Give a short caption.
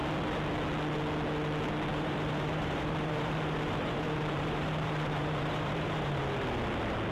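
Onboard sound of an E-flite Air Tractor RC plane's propeller and electric motor in flight: a loud rushing of air from the spinning prop over the microphone.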